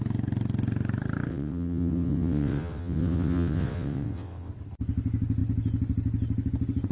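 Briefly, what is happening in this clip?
Dirt bike engine running under varying throttle, its revs rising and falling several times as it rides over a forest trail, with a quick pulsing beat from the engine in the lower-rev stretches.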